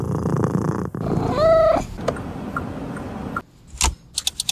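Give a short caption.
Domestic cat purring close to the microphone.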